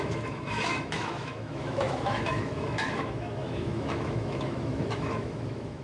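A long metal ladle stirs chicken pieces in a thin masala gravy inside a large aluminium degh, scraping and clinking against the pot's sides several times, over a steady low rumble.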